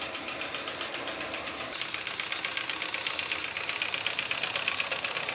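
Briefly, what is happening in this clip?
Antique Märklin toy live-steam compound traction engine running, with a fast, even mechanical clatter from its cylinders and valve gear.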